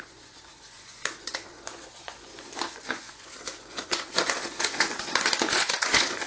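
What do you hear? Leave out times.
Small packet of baking powder crinkling and rustling as it is shaken out over the dough in a baking tray.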